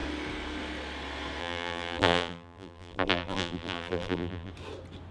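Cordless handheld power tool running steadily as it shaves a wooden surfboard, cut off by a sudden loud burst about two seconds in. After that come a few scattered wooden knocks and clatters.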